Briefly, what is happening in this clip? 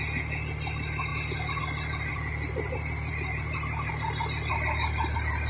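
Diesel fire engine idling steadily, a constant low hum under a steady high hiss.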